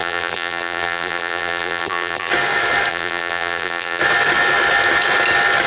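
KitchenAid Artisan stand mixer running, its motor making a steady whine as the flat beater works soft brioche dough. Two sharp knocks come about one and a half seconds in, and the motor grows a little louder about three and a half seconds in.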